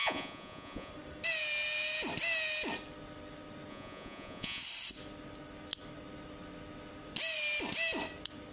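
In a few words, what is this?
air drill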